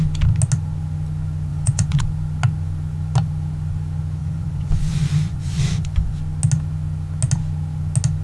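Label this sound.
computer mouse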